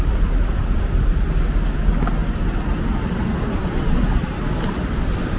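City street ambience: a steady low rumble of distant traffic.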